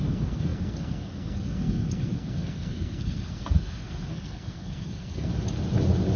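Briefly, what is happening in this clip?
Thunder rumbling over steady rain.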